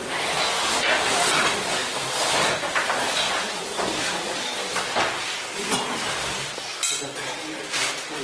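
A group of people sitting down at tables: chairs shifting and scraping, with repeated knocks and clinks of crockery and cutlery.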